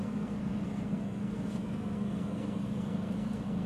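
Steady low hum of a running car heard from inside its cabin, an even drone with no other events.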